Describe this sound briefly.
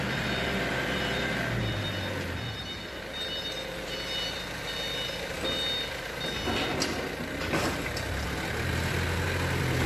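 Forklift engine running and revving as it pushes a load of timber into a container and backs out, with its reversing alarm beeping repeatedly.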